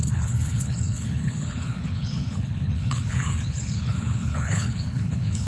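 Audio of an outdoor phone video: a steady low rumble on the microphone, with faint, scattered higher sounds above it.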